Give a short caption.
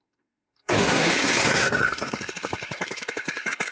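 Electric twin-blade wall chaser (groove cutter) with diamond discs, switched on and running free with no load, very loud.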